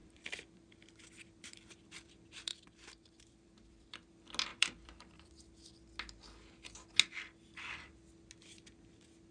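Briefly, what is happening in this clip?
Small plastic containers handled and tapped while glitter and beads are shaken out of them onto slime.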